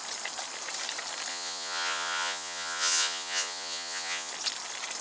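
A pot of kimchi hot pot simmering on a camp stove with a steady faint bubbling crackle. A short, louder breathy sound comes about three seconds in, from the eater at the pot.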